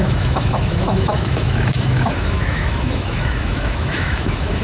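A hen clucking, with a quick run of high chirps over the first two seconds or so.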